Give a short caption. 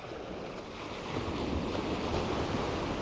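Sea waves washing in shallow surf.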